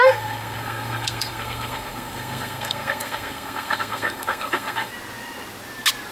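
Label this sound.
dog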